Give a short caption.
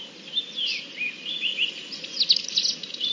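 Wild songbirds chirping and calling together, a dense run of short high chirps and quick rising and falling whistles that overlap throughout, over a steady background hiss.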